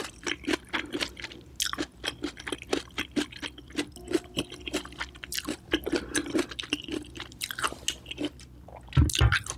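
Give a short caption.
Close-miked chewing of oyster with crunchy toppings: many crisp clicks and wet mouth sounds.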